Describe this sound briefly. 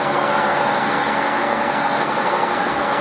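KiHa 40 diesel railcar's engine working hard as the train accelerates, heard through an open window.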